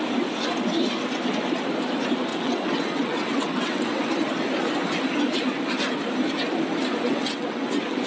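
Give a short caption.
Tortilla-chip production line running: a steady mechanical hum from the conveyors and machinery, with constant small clicks and rattles of chips moving along the conveyors and chutes.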